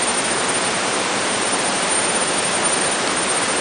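Steady hiss with a faint, high-pitched steady whine: a joule ringer lamp ringing as its single-transistor oscillator drives the ferrite-yoke transformer to light a CFL bulb.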